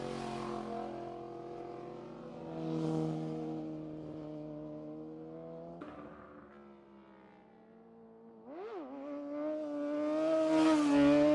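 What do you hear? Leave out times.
Sport motorcycles passing one after another through a corner, each engine revving up as it approaches and dropping in pitch as it goes by. There are about seven passes.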